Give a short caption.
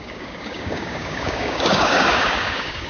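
Small sea waves washing in over a pebble beach.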